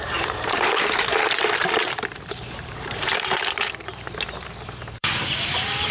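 Wet snail shells clattering and rattling against each other and a metal pot as they are tipped out onto a woven bamboo tray, in two busier stretches about half a second in and again past the middle. Near the end the sound cuts abruptly to a steady background noise.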